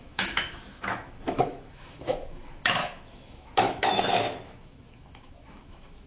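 A steel spoon clinking and knocking against small plastic bowls and a plastic spice jar as the jar is opened and spices are spooned out: about eight short taps over four seconds, then a longer ringing clatter about four seconds in.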